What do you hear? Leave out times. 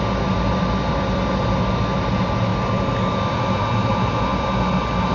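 Steady background hiss and hum with a constant thin high whine, unchanging throughout: the workbench's room noise, with no distinct event.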